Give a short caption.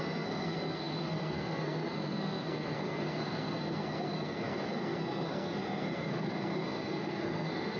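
A 52 mm co-rotating twin-screw extruder compounding line running steadily: an even mechanical noise with a constant high whine at two pitches.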